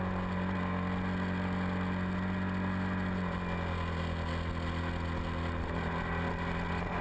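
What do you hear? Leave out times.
2007 Suzuki SV650's 645 cc V-twin engine under hard track riding. The engine note sinks and climbs several times as the bike slows for and drives out of corners, with a few sudden drops in pitch. A steady rush of wind noise runs under it.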